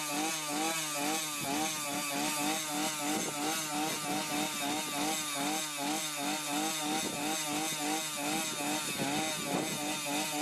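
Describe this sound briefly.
A small engine running steadily with a wavering pitch.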